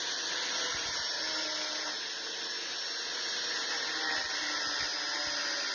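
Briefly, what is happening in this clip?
Angle grinder running, its abrasive disc grinding steel as it cuts protruding screw ends flush on angle iron, with the motor whine dipping briefly a few times under load.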